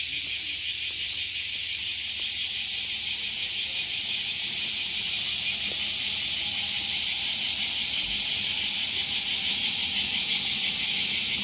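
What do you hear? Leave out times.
Cicadas buzzing in a dense, steady high-pitched chorus that grows gradually louder.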